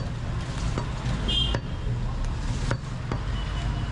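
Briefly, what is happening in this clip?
A heavy butcher's chopper cuts through goat meat into a wooden stump chopping block.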